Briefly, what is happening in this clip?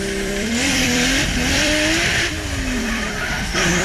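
A drift car's engine revving up and down again and again, with tyres squealing as the car slides, heard from inside the cabin.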